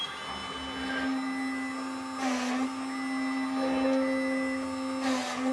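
A rotary-engraver spindle on a small CNC PCB drilling machine running with a steady whine. Stepper motors whine in short runs as the head moves between holes, and twice, about three seconds apart, a drill plunges into the circuit board with a loud rasp while the spindle's pitch dips briefly.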